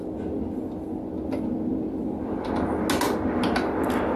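Computer keyboard being typed on: a few separate key clicks at an uneven pace, with the loudest cluster about three seconds in, over a steady low hum.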